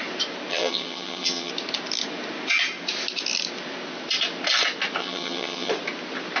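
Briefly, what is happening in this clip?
Hand ratchet clicking as it runs down the blower-housing bolts on a small engine.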